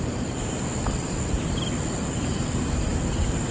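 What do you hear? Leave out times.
Insects chirring in a steady high-pitched drone over the low, steady rush and lapping of a shallow river.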